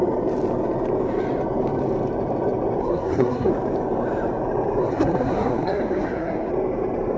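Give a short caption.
HG P802 8x8 RC truck's 550 brushed electric motor and geared drivetrain whining as it crawls over rock and dirt.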